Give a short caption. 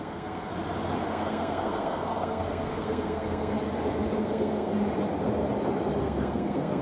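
A Freightliner Class 66 diesel locomotive passes at close range.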